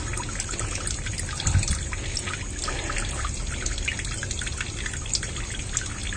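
Shallow water trickling and dripping among the stones of a small ditch, with many small irregular drips.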